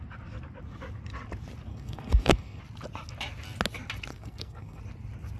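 A Chihuahua and a puppy playing and panting, with a few sharp knocks and clicks; the loudest knock comes about two seconds in.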